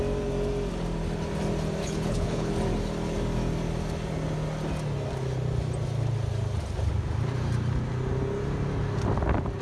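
Side-by-side UTV engine running under load while driving, its pitch dropping and climbing as the revs change, over steady wind and road noise. A sharp knock comes near the end.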